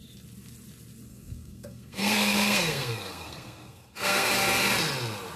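Countertop blender pulsed twice, blending frozen fruit and greens. Each burst lasts about a second, and the motor's hum slides down in pitch as it spins down after each pulse.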